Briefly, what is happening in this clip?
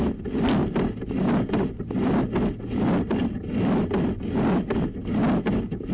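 Sewer inspection camera head and push cable scraping and rumbling along the inside of a sewer pipe as they are pushed down the line, in a quick, uneven pulsing rhythm.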